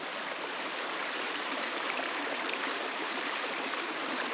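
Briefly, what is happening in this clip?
Shallow rocky creek flowing over stones.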